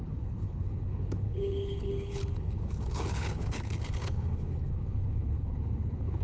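Hook-and-loop (Velcro) wrist strap of a boxing glove being pulled apart: a scratchy, crackling rip lasting about a second and a half, starting about two and a half seconds in, over a steady low background rumble.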